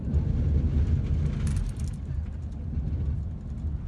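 Steady low rumble of a moving vehicle heard from inside the cabin: engine and tyre noise while driving, with a brief high hiss just under two seconds in.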